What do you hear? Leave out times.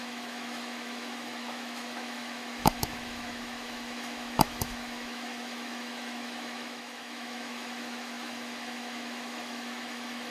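A steady low hum.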